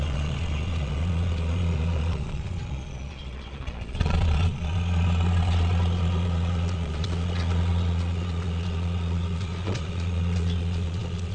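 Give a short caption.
Engine of a heavily loaded logging truck running at low speed as it crawls over rough ground.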